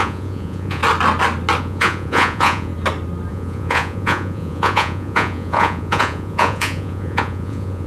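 The end of an egg beater tapping and scraping against the cookie sheet through a layer of shaving cream as dye is swirled into it: light, irregular clicks, two or three a second, over a low steady hum.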